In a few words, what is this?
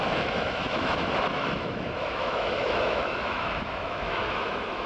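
jet airliner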